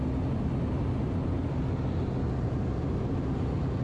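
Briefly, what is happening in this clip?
Small propeller jump plane's engine and propeller droning steadily in the cabin during the climb.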